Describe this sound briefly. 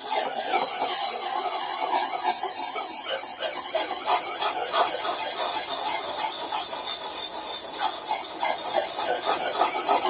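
Kitchen cleaver's edge ground in small circles on an oiled natural grit whetstone.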